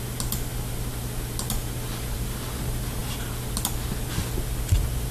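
Computer mouse clicks, a few quick ticks, mostly in close pairs, as the mouse button is pressed and released, over a faint steady low hum.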